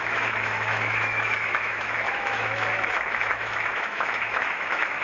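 Audience applauding steadily, over a low steady hum.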